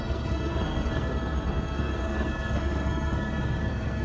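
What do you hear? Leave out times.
Helicopter in flight, its engine and rotor running steadily: a loud, unchanging deep drone with a constant high whine above it.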